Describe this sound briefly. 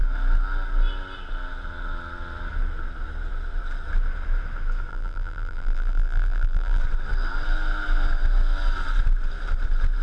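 Peugeot Speedfight 2 scooter's two-stroke engine under way.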